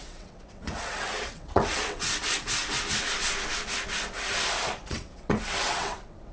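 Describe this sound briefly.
Leather being sanded by hand with quick back-and-forth strokes of an abrasive, a gritty hiss. It starts as a few short bursts of scrubbing.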